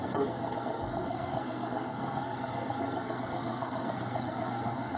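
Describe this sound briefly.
A vehicle engine idling steadily.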